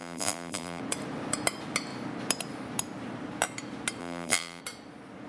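A metal spoon clinking and scraping against a glass mixing bowl in quick, irregular taps as the last of the egg-and-cream custard is scraped out over a quiche.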